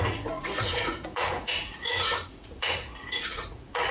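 A spoon clinking and scraping against a blender jar as soaked almonds are tipped in: about nine separate sharp clinks with short pauses between them.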